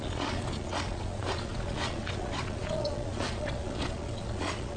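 Chewing a mouthful of soft layered herring, beetroot, potato and egg salad close to a clip-on microphone: faint, moist mouth clicks about twice a second, over a steady low electrical hum.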